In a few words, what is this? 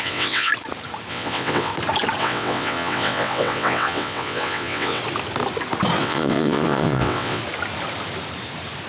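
water splash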